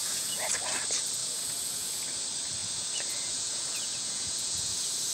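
Steady, high-pitched chorus of insects, with a few faint short sounds about half a second in.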